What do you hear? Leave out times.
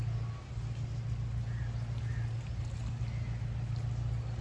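Bumboat engine running steadily, a deep, even drone that holds without revving.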